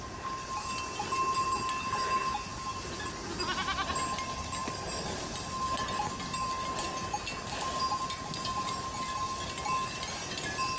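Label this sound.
goat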